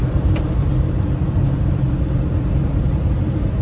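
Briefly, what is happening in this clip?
Thor Quantum CR24 motorhome driving at road speed, its engine and road noise a steady low rumble heard from inside the cab.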